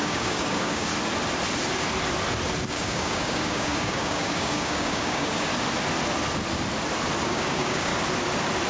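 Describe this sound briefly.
FlowRider sheet-wave machine: a thin, fast sheet of pumped water rushing up the padded riding slope, a loud, steady rush without a break.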